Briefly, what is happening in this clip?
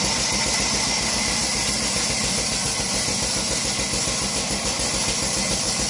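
48-inch vertical wood bandsaw running steadily as a log on its carriage is pushed through the blade: a constant hum under a strong high hiss.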